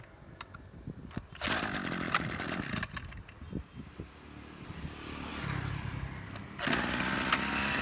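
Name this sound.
brush cutter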